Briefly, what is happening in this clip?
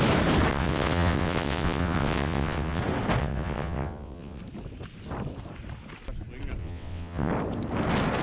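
Wind buffeting the camera microphone over the continuous rattle and clatter of a Canyon Torque full-suspension mountain bike bouncing downhill at speed over roots and rocks.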